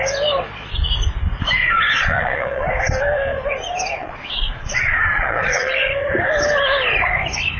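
Young white storks making wavering, cat-like mewing begging calls, over and over. Short high chirps repeat above them, and there is a sharp knock about two and a half seconds in.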